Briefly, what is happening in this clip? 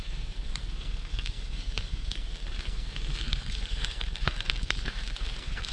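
Rain falling at night, heard as many irregular sharp drip ticks and crackles over a steady low hum.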